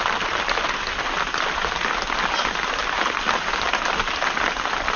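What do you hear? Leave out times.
Steady rain falling, an even hiss that holds at one level.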